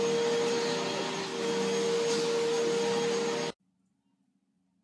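Upright vacuum cleaner running with a loud, steady motor drone and whine. The drone dips briefly about one and a half seconds in, then cuts off abruptly a little before the end.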